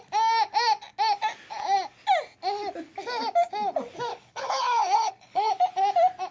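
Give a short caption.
A baby laughing: a long run of short, high-pitched laughs and squeals, one after another with brief gaps.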